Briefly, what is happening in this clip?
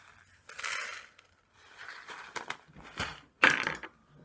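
Foil-lined Knorr Spanish Rice pouch crinkling as the dry rice-and-pasta mix is shaken out of it into a measuring cup.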